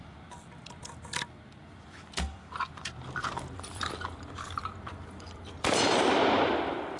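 Metallic clicks of shells going into an L.C. Smith side-by-side 12-gauge shotgun and the action closing. Near the end come two loud shots about a second and a half apart, each echoing as it fades.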